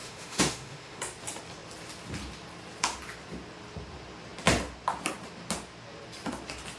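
Scattered sharp clicks, taps and short scrapes as packing tape on a cardboard cargo box is cut with a blade and pulled, the loudest knock a little under five seconds in.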